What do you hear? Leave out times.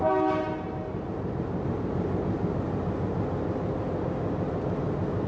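CP 1557, an MLW MX620 diesel locomotive, its ALCO 251 V12 engine idling steadily.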